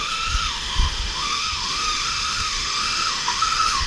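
Spinning reel on a feeder rod being wound in against a hooked fish, its gears whirring in a tone that wavers and dips as the handle speed changes.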